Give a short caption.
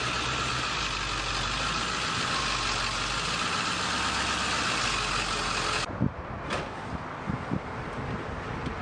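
A motor vehicle's engine running steadily at low revs, its pitch shifting a little as it moves the car on a tow rig.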